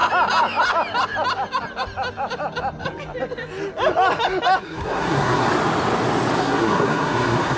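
Loud, hearty laughter from a man, rapid and repeated, for about six seconds. It cuts off suddenly into a steady wash of street traffic noise.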